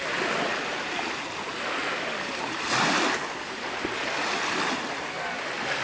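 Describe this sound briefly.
Small Dead Sea waves washing in shallow water.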